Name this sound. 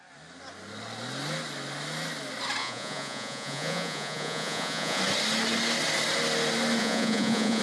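soundtrack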